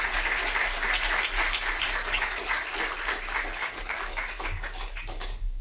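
Audience applauding, the clapping thinning out and dying away a little before the end.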